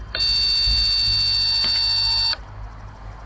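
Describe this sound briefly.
Reolink RLC-823A security camera's built-in siren going off at an intruder.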